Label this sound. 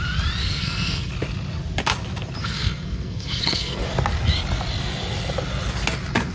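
RC car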